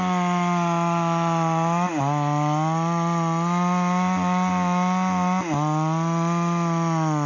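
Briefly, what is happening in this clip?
Falcon mini chainsaw running at full throttle as it cuts through a tree trunk, its engine note dipping briefly several times as the chain bites.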